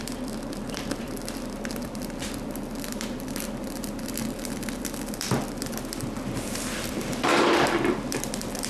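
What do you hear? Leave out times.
Kindling fire catching in the firebox of a Husqvarna 226 cast iron woodstove, crackling with irregular pops and snaps.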